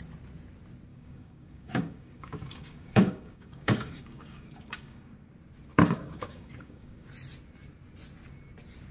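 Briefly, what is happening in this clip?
Small hard parts being handled and set down: a series of sharp clicks and knocks.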